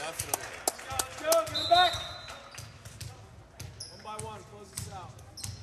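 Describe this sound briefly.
Gym sounds during a break in volleyball play.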